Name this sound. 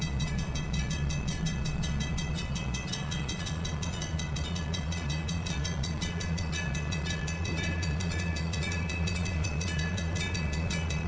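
diesel locomotive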